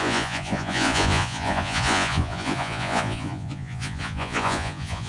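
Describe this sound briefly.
Plastic buckets scooping and tipping out muddy water in a shallow ditch, the ditch being bailed out.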